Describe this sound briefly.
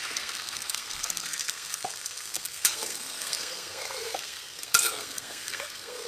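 Beaten eggs sizzling in oil in a large steel wok, the sizzle fading as they set.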